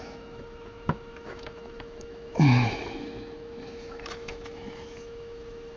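Small scattered clicks and taps of a ribbon cable connector being handled and pressed onto the Ensoniq ASR-10 sampler's circuit board. A short breath comes about two and a half seconds in, over a steady hum.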